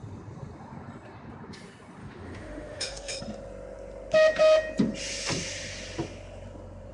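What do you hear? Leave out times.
Open-air 1934 English Electric Blackpool tram running on rails.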